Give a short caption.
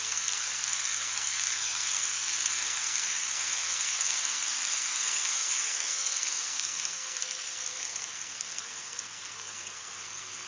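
N-gauge model electric trains running on elevated plastic track: a steady whirring hiss of wheels and motors.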